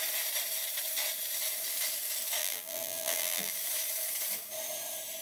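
ECM Synchronika espresso machine's steam wand opened with its joystick valve: a steady hiss of steam with a whistling tone in it. It eases off near the end and shuts off just before the end.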